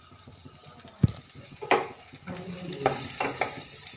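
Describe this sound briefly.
Chopped onions sizzling in a little hot ghee in a nonstick kadai, stirred with a wooden spatula.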